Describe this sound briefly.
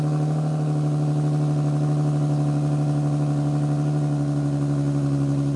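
Nissan 370Z's 3.7-litre V6 with its mufflers deleted (straight-pipe exhaust) starting.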